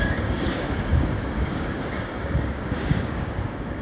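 A freight train of rail tank wagons rolling away along the track. Its wheels rumble steadily, with a few short knocks, and the sound slowly fades.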